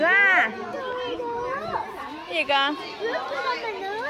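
Young children's voices chattering and calling out over one another, with a loud high-pitched call just after the start and a short, sharp squeal a little before three seconds in.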